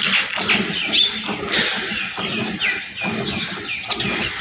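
Small birds chirping, many short downward-sweeping chirps, over faint repeated squirts of a cow being milked by hand into a metal bucket.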